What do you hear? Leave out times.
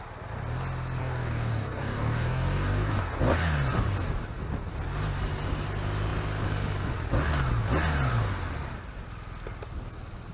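Police motorcycle engine running at low speed, revving up and easing off several times.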